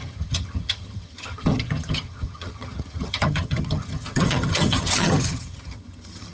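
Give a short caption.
A dog scrambling up into a pickup truck bed, its paws and claws knocking and scraping on the ribbed bed liner and tailgate.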